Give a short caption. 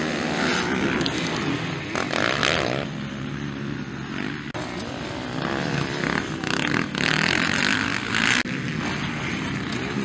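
Several motocross dirt bikes racing, their engines revving up and down in pitch as riders accelerate through the corners and over jumps.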